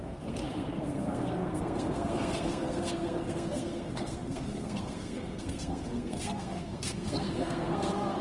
Dom, Altstadt-Nord, Köln, Deutschland - Im Kölner Dom | In the Cologne Cathedral
Der Klang einer Messe in einer Seitenkalpelle, Schritte und Flüstern der Besucher | Sound of celebrating a mass, steps and whispers of visitors